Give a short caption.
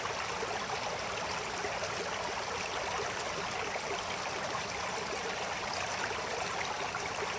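Shallow stream running over rocks and boulders: a steady, even water noise.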